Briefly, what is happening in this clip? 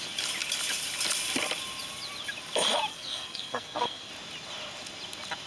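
Hens clucking softly now and then.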